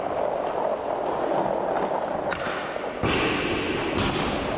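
Roller hockey skate wheels rolling and scraping on interlocking plastic rink tiles, with a sharp click about two and a half seconds in and a heavy thump a little after three seconds.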